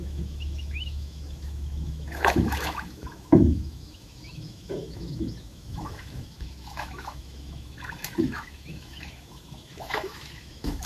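Oars of a small rowboat, worked by foot, dipping and pulling through calm lake water: scattered splashes, sloshes and drips, with the loudest strokes about two and a half and three and a half seconds in.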